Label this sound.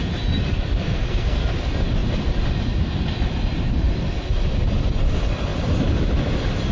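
train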